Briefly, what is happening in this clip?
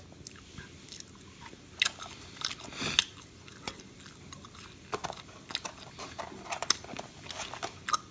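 A person chewing and biting McDonald's french fries close to the microphone: an irregular string of short, clicky mouth sounds.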